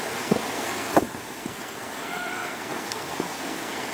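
Shallow river water rushing steadily over rocks, with two short sharp knocks about half a second and a second in.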